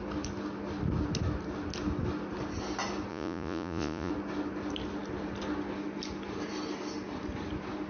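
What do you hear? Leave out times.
Stainless-steel dishes and a serving spoon making scattered light clinks, and rice being mixed by hand on a plate, over a steady low hum.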